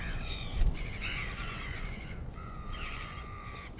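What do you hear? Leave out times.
Birds calling.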